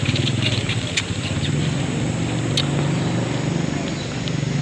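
A steady low engine hum, like a motor running at low revs, with a few faint clicks.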